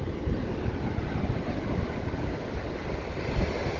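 Ocean surf breaking on a sandy beach: a steady rushing with a low rumble underneath.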